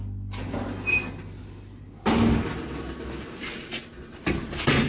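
Clanking of a glass baking dish and the metal oven rack as the hot dish is pulled from a gas oven and set on the stovetop grates: one loud clank about two seconds in, then a few smaller knocks near the end. A strummed guitar chord fades out at the start.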